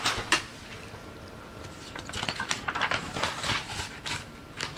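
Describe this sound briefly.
Rummaging through objects on a desk.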